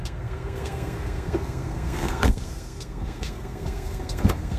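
SUV doors being handled: a rear door shuts with a solid thump about halfway through, then the front door handle clicks as it is pulled near the end. A steady low rumble runs underneath.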